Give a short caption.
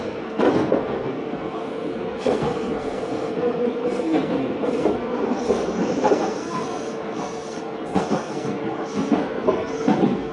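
Meitetsu 4000 series electric train running between stations, heard from inside the car: a steady rumble of wheels on rail with a steady mid-pitched hum and irregular clicks as the wheels pass over rail joints.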